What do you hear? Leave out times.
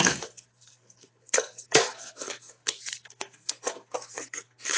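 Hockey card box being cut open and unpacked by hand: cardboard scraping, tearing and crinkling, broken by a series of sharp knocks and clacks as the box, its case and lid are handled and set down. A low steady hum runs underneath.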